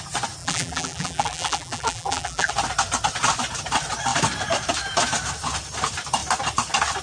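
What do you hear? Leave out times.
Rhode Island Red hens clucking softly as they crowd together, with many quick taps and scratching throughout as they peck at the ground and feed.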